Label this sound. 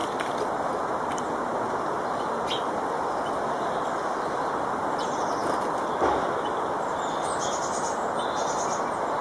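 bird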